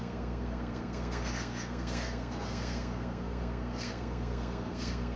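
Cat chewing and tugging at bouquet leaves: a handful of short, crisp crunches and rustles, irregularly spaced, over a steady low hum.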